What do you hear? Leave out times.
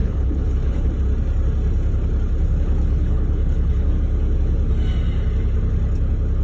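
Steady low rumble inside a log truck's cab while the truck is being loaded.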